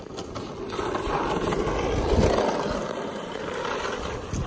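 Skateboard wheels rolling on asphalt, a steady gritty rumble that grows louder about a second in as the board picks up speed.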